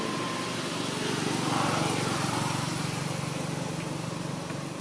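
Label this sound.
vehicle engine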